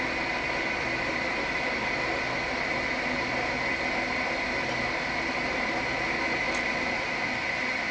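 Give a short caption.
Schaublin SV-51 milling machine running steadily at 180 rpm with a Wohlhaupter boring head turning and taking a light 0.25 mm boring cut in steel. It makes an even mechanical hum with a high whine.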